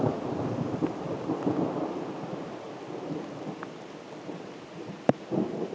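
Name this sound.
thunderstorm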